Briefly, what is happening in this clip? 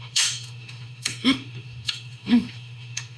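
Cooked lobster shell being handled and pulled apart by hand while the meat is picked out: scattered sharp clicks and small cracks.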